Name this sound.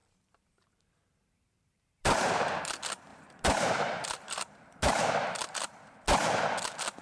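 shotgun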